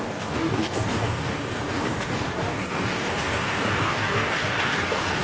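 Miniature steam railway train running, heard from an open passenger carriage: a steady rumble and rattle of the carriage on the track. A hiss swells in the second half.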